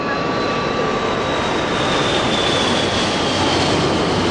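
Steady aircraft engine noise fading in, with a thin high whine that slides slowly lower.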